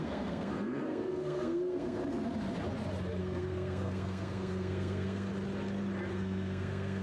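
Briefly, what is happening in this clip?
Lamborghini Aventador SVJ's naturally aspirated V12 running at low revs as the car rolls slowly through an enclosed car park.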